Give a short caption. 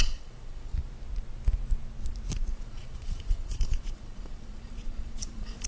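A metal-tipped tool scraping and picking makeup out of a small metal tube: scattered soft scratches and ticks.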